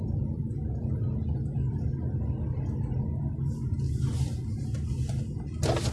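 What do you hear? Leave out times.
Steady low rumble of a car's engine and tyres heard from inside the cabin while driving on an expressway.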